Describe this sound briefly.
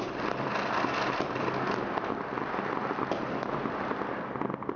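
Fireworks and firecrackers going off all over the city at once: a dense, continuous crackle of countless overlapping bangs and pops that never lets up.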